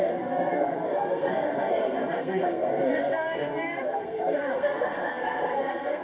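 Many people talking at once: overlapping conversation and chatter, with no single voice standing out.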